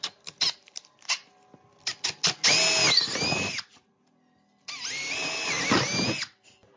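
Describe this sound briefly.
Electric drill with a twist bit boring holes into a pine board.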